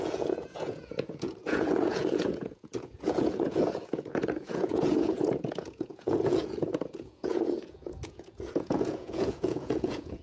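Hard, sun-dried pork skin pieces for chicharon being dropped by hand into a wire spider strainer. They clatter, crunch and scrape against the mesh and each other in an uneven run of handfuls, about one a second.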